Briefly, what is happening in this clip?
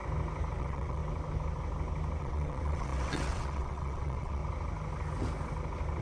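Mack Granite truck's diesel engine idling as a faint, low, steady hum.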